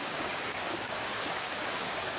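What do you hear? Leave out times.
Shallow stream running over rocks, a steady even rush of water.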